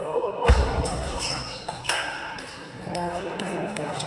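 Table tennis hall: a man's voice rings out with a heavy low thud about two-thirds of a second in, then men's voices from about three seconds, with light clicks of a ping-pong ball bouncing throughout.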